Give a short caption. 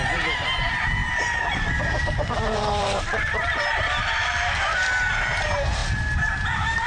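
Many game roosters crowing over one another, with hens clucking, in a dense, continuous chorus of overlapping calls.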